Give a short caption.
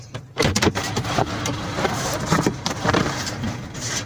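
Van engine idling with a low steady hum, under a series of clicks and knocks from handling inside the cab.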